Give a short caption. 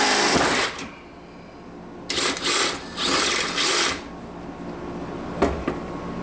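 Cordless drill boring a drain hole up through the sheet-metal base pan of a window air conditioner, enlarging a pilot hole with a larger bit.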